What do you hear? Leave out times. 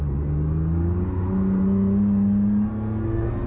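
S54 3.2-litre straight-six in a BMW E30, heard from inside the cabin under hard acceleration.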